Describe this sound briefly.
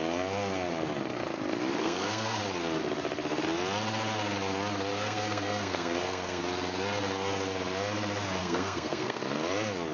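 ATV (four-wheeler) engine riding off-road, revving up and down over and over as the throttle is worked.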